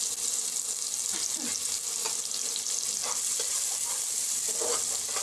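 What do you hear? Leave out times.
Chopped onion and green chilli sizzling in hot oil with cumin seeds, a steady hiss.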